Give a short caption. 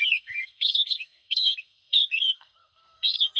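Red-whiskered bulbuls giving rapid, continuous excited chatter (the "ché" call), fast sharp chirps one after another, broken by a few harsh rattling bursts. This agitated chatter is what keepers play to fire up caged bulbuls.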